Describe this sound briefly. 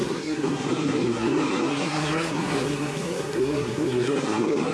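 Dirt-track race car engines running at speed around the oval, their pitch wavering up and down continuously as the cars circle.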